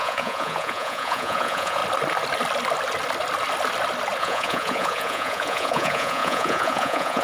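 Clear stream water pouring and splashing over rocks at a small waterfall: a steady rush with a few faint ticks.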